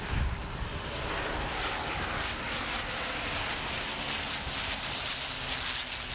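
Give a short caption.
The Avro Lancaster's four Rolls-Royce Merlin V12 engines running as the bomber flies low past.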